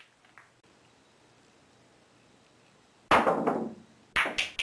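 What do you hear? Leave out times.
Pool balls being struck with a cue and clacking together, shot after shot: about eight quick runs of sharp clacks, each tailing off in a short rattle.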